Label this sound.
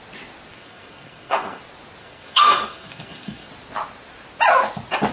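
dog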